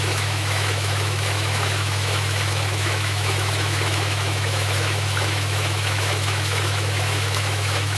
Berlin, Gardens of the Wrorld - fountain with a drone
a fountain that besides splashes of water makes a drone. probably coming from the pump.
Berlin, Germany, 30 August 2013, ~14:00